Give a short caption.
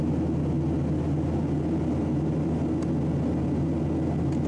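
Steady low drone of a Boeing 737-700's CFM56-7B turbofan engines and rushing air, heard from inside the cabin beside the wing in flight.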